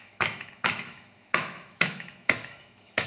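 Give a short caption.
Stainless steel hand pounder knocking down onto a piece of ginger on a wooden chopping board, crushing it.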